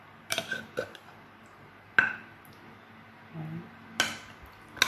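Metal spoon knocking and clinking against a glass bowl as marinade is spooned over pork ribs: about five separate clinks, the sharpest about two seconds in.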